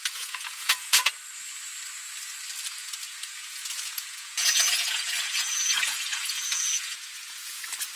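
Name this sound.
water pouring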